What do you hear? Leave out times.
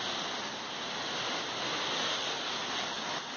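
Heavy rain pouring down onto a wet street, a steady, dense hiss.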